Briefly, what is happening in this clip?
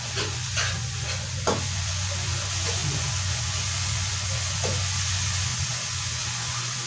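Pork frying and sizzling in a wok, with a metal ladle scraping and clinking against the pan as it is stirred in spells of quick strokes.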